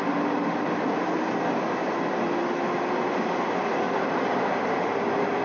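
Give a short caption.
Inside the passenger car of a JR West 201 series electric train pulling away.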